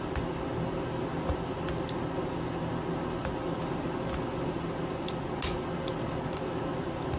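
Single pin picking of a Cole five-pin kik knob cylinder: faint, scattered metal ticks as the hook pick works the pins, with one sharper click about three quarters of the way in. A faint steady hum underneath.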